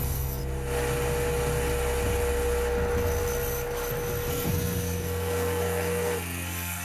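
Small benchtop band saw running steadily with a constant whine and low hum while cutting thin white plastic sheet. The whine cuts off near the end.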